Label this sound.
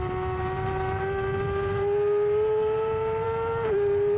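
race car engine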